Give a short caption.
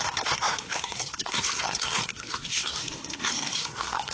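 Water sloshing and trickling in a plastic bowl as a hand dunks and swishes a toy action figure through it, with irregular small splashes.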